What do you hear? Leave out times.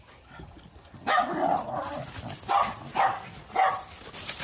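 Small dogs yapping during play: short, sharp barks scattered through.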